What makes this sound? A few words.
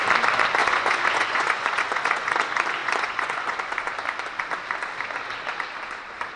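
applause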